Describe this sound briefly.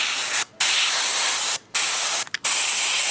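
Gravity-feed airbrush spraying paint at about 27 psi.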